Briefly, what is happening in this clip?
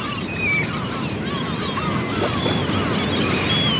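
A large flock of birds calling over one another, many short calls in quick succession, over a steady rushing noise.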